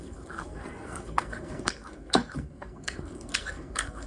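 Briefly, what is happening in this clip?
Close-miked eating: steady chewing and biting with irregular crunches and wet mouth sounds as fried fish is eaten by hand.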